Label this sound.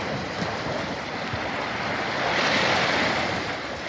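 ocean waves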